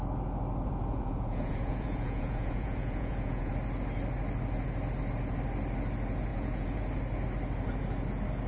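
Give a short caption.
Boat engine running steadily, a constant low drone with no change in speed.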